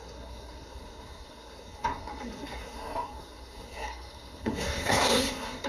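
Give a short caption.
Cookware being handled on a gas stove: a few light scrapes and knocks of a spatula and saucepan.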